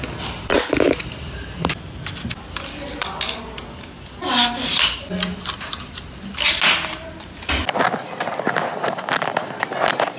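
Handling clicks and clatter: a sharp click about half a second in as a charger is plugged into a wall switchboard, then scattered snaps, rustles and small ticks as a tripod's legs are opened and locked.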